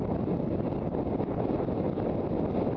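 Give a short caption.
Loud wind noise rushing over a helmet camera's microphone on an electric motorcycle conversion under way.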